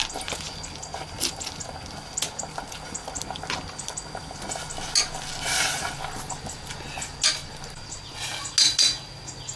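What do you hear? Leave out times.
Kitchen utensils clinking, knocking and scraping against pots and dishes, in irregular strokes, as food is stirred and handled during cooking.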